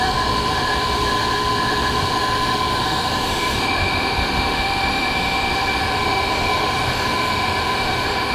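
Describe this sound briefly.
Electric potter's wheel motor running steadily, a constant whine of several tones over a hiss as the wheel head spins.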